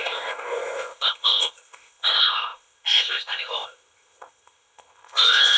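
Spanish-language Mickey Baila y Baila (Dance Star Mickey) plush toy speaking through its small built-in speaker. It talks in several short, thin-sounding phrases, with brief pauses between them.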